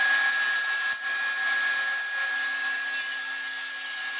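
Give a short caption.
Table saw running steadily under power, a constant loud motor-and-blade noise with a steady high whine.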